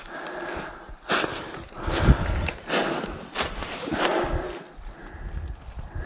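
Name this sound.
footsteps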